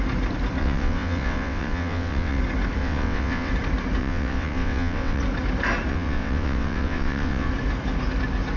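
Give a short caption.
Boat engine running steadily, a constant low drone with a steady hum.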